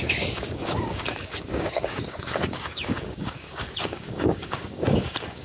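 Footsteps of someone hurrying across grass, a run of soft, irregular steps with rustling, with a couple of louder steps near the end.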